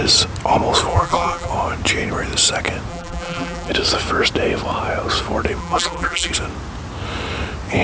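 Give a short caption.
A man whispering in short phrases with brief pauses.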